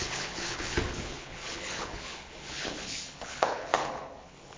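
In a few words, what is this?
whiteboard eraser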